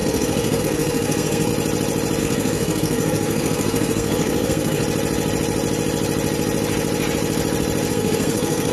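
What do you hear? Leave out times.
FS Curtis VA 100 two-head, belt-driven piston air compressor with a 7.5 hp motor, running steadily under load as it pumps its tank up toward 8 bar.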